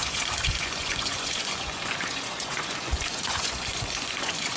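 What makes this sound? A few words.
water stream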